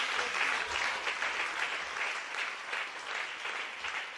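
Congregation applauding: many people clapping their hands at once, a dense patter of claps.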